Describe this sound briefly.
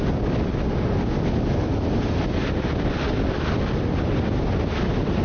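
Loud, steady wind rumble on the microphone, with no distinct engine note standing out.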